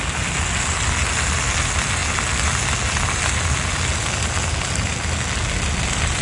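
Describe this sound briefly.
Chicken drumsticks sizzling in grapeseed oil in a black pan over a fire.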